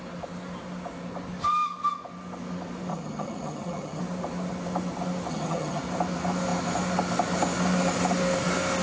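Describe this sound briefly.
ScotRail Class 170 Turbostar diesel multiple unit coming into the station and past: a steady diesel drone throughout, a two-tone horn (a higher note.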